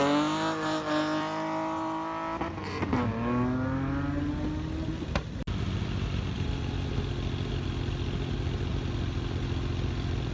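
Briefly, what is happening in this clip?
Historic rally cars leaving a stage start line in turn.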